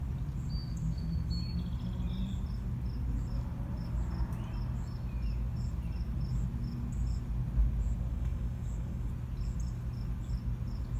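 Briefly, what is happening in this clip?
Crickets chirping in steady trains of short, high, evenly spaced pulses, over a constant low rumble.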